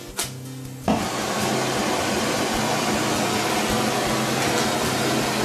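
Oxy torch lit with a sharp pop about a second in, then its flame hissing steadily.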